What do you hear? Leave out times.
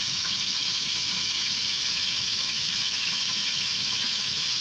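Cod heads sizzling steadily as they fry in a little hot peanut oil in a pot, an even crackling hiss.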